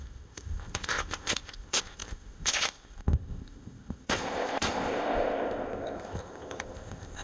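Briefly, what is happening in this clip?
Rifle shots from semi-automatic .308 Winchester rifles, echoing through the forest.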